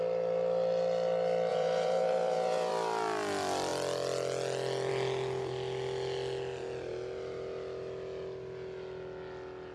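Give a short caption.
Three-cylinder four-stroke KOLM IL 200 engine of a giant-scale RC Messerschmitt Bf-109 running steadily as the model flies past.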